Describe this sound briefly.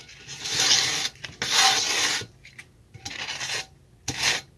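A small card scraping and pushing ground cannabis across a printed tray, in about eight short rasping strokes with brief pauses between them.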